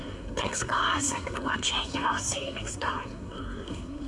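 A woman whispering in short phrases.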